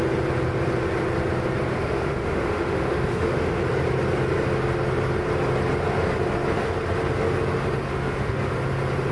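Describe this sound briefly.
Motor scooter running steadily while riding along, with continuous road and traffic noise.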